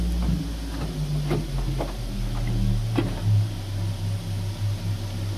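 Pipe organ's 16-foot pedal Bourdon, on a 1906 Peter Conacher tracker-action organ, played on its own: a few deep bass notes in turn, stepping downward, the last one held. A few light knocks can be heard under the notes.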